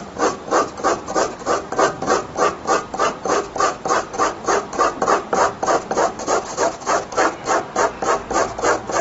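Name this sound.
pencil on paper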